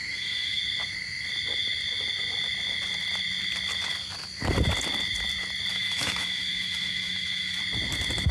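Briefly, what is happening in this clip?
Steady high-pitched drone of insects at several unchanging pitches.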